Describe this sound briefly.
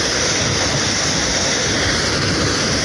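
Snow sled sliding fast down a packed snow run: a steady hiss and scrape of the sled over the snow, mixed with wind rushing over the microphone.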